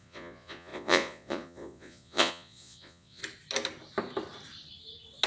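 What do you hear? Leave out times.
Wrench clinking and clicking against a motorcycle muffler bracket and bolt as the bolt is tightened by hand: irregular sharp metallic knocks, some ringing briefly.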